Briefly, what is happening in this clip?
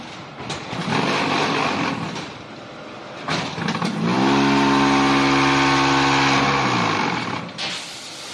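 Hydraulic automatic concrete block making machine working through a moulding cycle: hissing and clattering.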